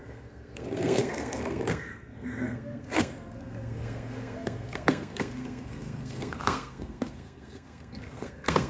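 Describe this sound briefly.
A taped cardboard box being opened by hand: packing tape slit and pulled, cardboard flaps scraping and rustling, with a few sharp cracks along the way.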